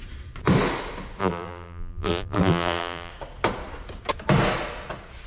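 A pry bar worked against a pickup truck's door and its inner trim panel: about eight sharp knocks and thuds at uneven intervals, the louder ones ringing briefly in the door, as the panel is levered to pop its clips loose.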